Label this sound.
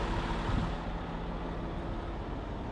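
truck engine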